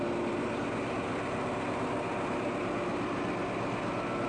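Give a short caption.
Diesel engine of an XPT train's power car running steadily close by, a loud even drone with steady tones over it.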